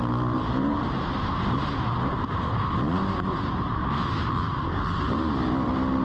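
Kawasaki KX450 single-cylinder four-stroke motocross engine under hard riding, its pitch rising and falling over and over as the throttle is worked through the turns, with a constant rush of wind noise on the helmet.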